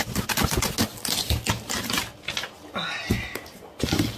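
Cardboard delivery box being pulled open and its packaging handled: a quick run of crackles, clicks and rustles from the card flaps and plastic-wrapped bedding, with a thump and a brief squeak about three seconds in.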